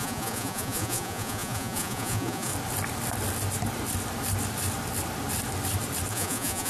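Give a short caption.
Fine watercolour brush dabbing and stroking on textured watercolour paper.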